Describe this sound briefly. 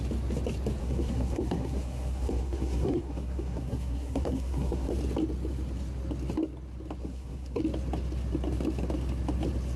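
A purse seine being paid out over the side of a wooden fishing boat: the net's plastic floats knock and clatter irregularly against the gunwale over the steady low hum of the boat's engine.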